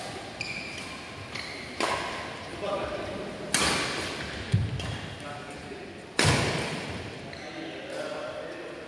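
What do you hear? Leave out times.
Badminton play: sharp, irregularly spaced racket hits on the shuttlecock and thuds of feet on the court.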